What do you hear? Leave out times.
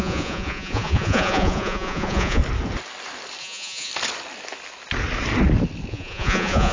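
Mountain bike ridden fast down a dirt trail: a steady rumble of tyres, chain and frame rattle.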